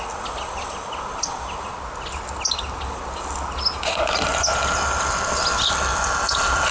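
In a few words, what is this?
songbird flock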